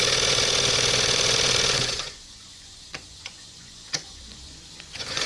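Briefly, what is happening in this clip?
Singer 320K sewing machine running steadily as it zigzag-stitches through leather.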